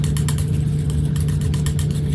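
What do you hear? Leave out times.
Metal palette knife scraping and tapping through thick paint on a hard surface as two colours are mixed and spread, a quick run of small clicks and scrapes. A steady low hum underneath.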